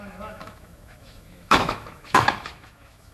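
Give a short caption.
Frontenis rally.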